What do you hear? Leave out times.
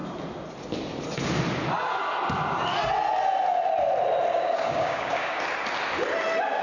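Volleyball rally in a gym: the ball smacked by hands and thudding on the floor, with players shouting and calling.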